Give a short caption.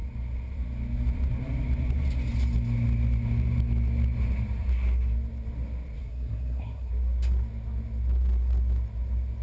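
Porsche GT3 Cup race car's flat-six engine idling with a loud, uneven low rumble, heard from inside the stripped, roll-caged cabin while the car stands still.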